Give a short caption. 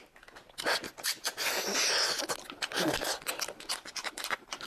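Small plastic snack packets being torn open and crinkled by hand and teeth: a run of sharp crackles and clicks.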